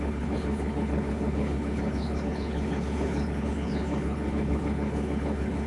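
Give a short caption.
Steady low hum of room and microphone noise, with a few faint scattered ticks.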